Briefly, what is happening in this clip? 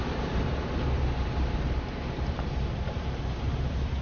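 Strong wind on the microphone: a steady low rumble with an even hiss over it.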